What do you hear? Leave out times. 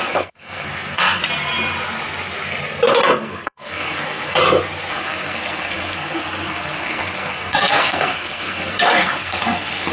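Metal spatula scraping and knocking against a pan while stirring broccoli and potatoes, over a steady sizzle of frying.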